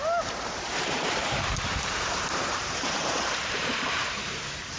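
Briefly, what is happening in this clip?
Small waves washing and breaking on a sandy shore, rising and falling in surges, with wind buffeting the microphone.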